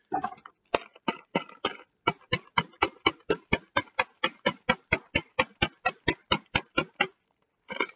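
Scissors snipping again and again through a package's blue wrapping: a quick, even run of sharp snips, about four or five a second, with some rustling of the wrapping before and after.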